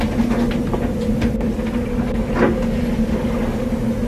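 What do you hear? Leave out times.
A boat's engine running with a steady drone, with scattered light clicks and creaks over it.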